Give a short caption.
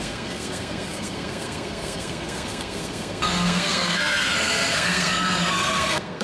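Hand panel-beating of a car body panel.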